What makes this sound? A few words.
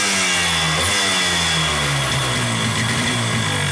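motorcycle engine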